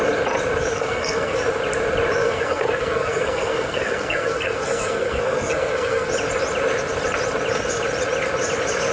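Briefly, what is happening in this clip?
A flock of spot-billed pelicans splashing down onto water.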